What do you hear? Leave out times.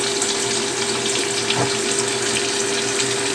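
Tofu blocks shallow-frying in hot oil in a wok: a steady sizzle full of fine crackles, over a steady hum.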